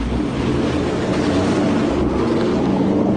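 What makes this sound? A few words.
car engine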